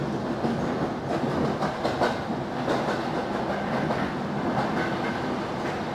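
Berlin S-Bahn electric train running along the track, heard from inside the carriage: a steady rumble of wheels on rails, with a few clickety-clack knocks from rail joints about one to two seconds in.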